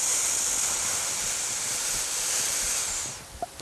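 A slow, deep inhale through the nose: a faint, steady hiss of breath that fades out about three seconds in.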